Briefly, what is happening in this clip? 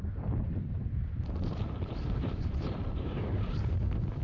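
Wind buffeting the microphone, a deep rumbling rush, along with the swish and scrape of skis gliding and poles planting in packed snow.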